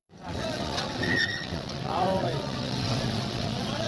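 JCB backhoe loader's diesel engine running with a steady low hum under a crowd's voices and calls. The sound cuts out briefly a fraction of a second in.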